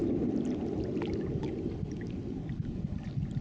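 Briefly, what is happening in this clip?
Wind rumbling on the microphone over lapping, gurgling water.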